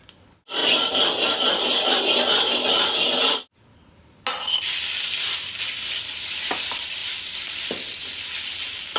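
Cubes of marinated beef searing in hot oil in a wok: a loud sizzle starts about half a second in, cuts out for a moment near four seconds, then goes on steadily while a metal spatula stirs the meat, with a few sharp knocks of the spatula against the pan.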